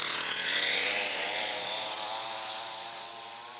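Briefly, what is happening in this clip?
A motor-driven racing lure winch running with a wavering pitch.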